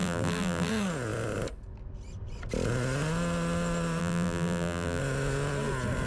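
Traxxas Rustler's 2.5 nitro two-stroke glow engine revving up and down in quick throttle blips about twice a second, then dropping away suddenly for about a second before running on at a steady, held pitch.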